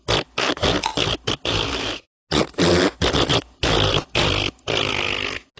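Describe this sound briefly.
A quick series of blown raspberries, short spluttering lip-blown 'pfft' noises made by voice, one after another with brief pauses between them.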